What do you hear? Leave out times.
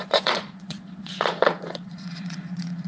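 A sports watch and its packaging being handled by hand on a table: scattered sharp clicks, taps and short rustles over a low steady hum.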